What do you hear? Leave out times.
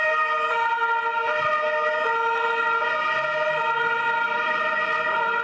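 Vehicle horns sounding continuously in two steady, unwavering tones, held without a break.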